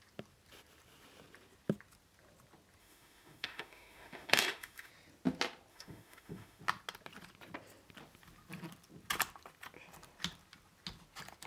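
Scattered clicks and small knocks of hands working loose the metal parts of a brushed electric motor to take it out of a radio-controlled car, the sharpest clicks about four and nine seconds in.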